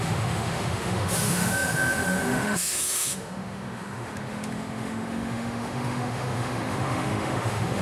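CC 201 (GE U18C) diesel-electric locomotive running, with a loud hiss of air venting from its brakes as it comes to a stop. The hiss starts about a second in, grows louder, then cuts off abruptly; after it the engine idles more quietly and steadily.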